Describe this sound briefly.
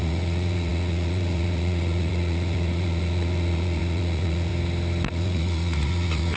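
Small propeller plane's engine droning steadily, heard inside the cabin during the climb to jump altitude.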